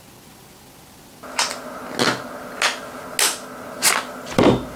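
Gloved hands handling a coin's cardboard presentation box: a series of about six sharp clicks and knocks, roughly one every half second, starting about one and a half seconds in.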